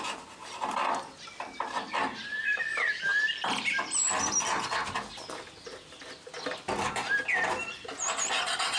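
Small irregular metallic clicks and scrapes from a screwdriver working on a small engine's carburettor as it is fitted back on, with birds chirping now and then in the background.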